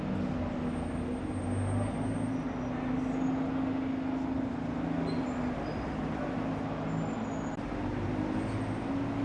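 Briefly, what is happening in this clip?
Road traffic: a motor vehicle engine running over steady road and tyre noise, its pitch shifting up and down a few times.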